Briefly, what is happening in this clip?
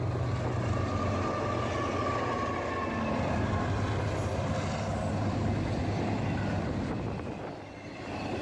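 Norfolk Southern diesel locomotives passing close by with a deep engine drone.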